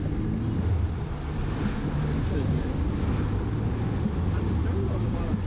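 Rushing, churning water of an Intamin river rapids raft ride, with a steady low rumble underneath.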